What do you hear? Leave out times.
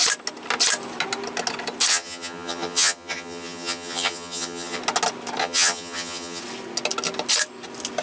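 Cordless brad nailer firing brads into 1x2 wooden rails on a plywood panel.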